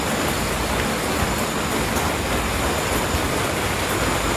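Steady, even hiss of outdoor night ambience, with a faint high thin steady tone running under it.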